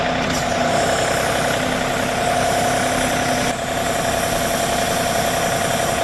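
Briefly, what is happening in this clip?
John Deere tractor's diesel engine running steadily, with a steady high tone on top of the engine note.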